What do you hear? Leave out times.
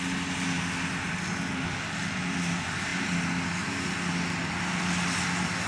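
Claas Jaguar 820 forage harvester at work, its engine running under load with a steady drone while chopped grass rushes out through the spout into the trailer. The engine of the tractor pulling the trailer alongside runs with it.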